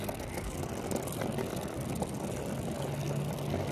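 Small plastic wheels of a toddler's three-wheeled ride-on scooter rolling over rough asphalt, a steady gritty rumble with fine crackling. A faint low hum joins about three seconds in.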